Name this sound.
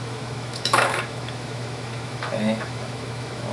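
metal clink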